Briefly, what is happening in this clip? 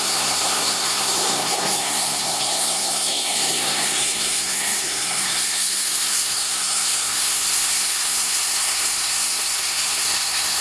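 Steam locomotive hissing steam steadily.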